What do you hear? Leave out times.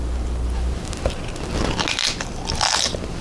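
A person biting into and chewing a crisp lettuce-leaf wrap.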